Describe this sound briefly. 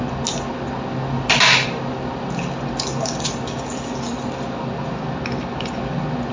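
Handling noises from a plastic tube of carbon gel: scattered small clicks and taps.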